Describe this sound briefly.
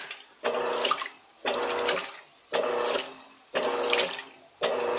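Electrolux LT12B 12 kg top-loading washing machine agitating a load of bedsheets in water.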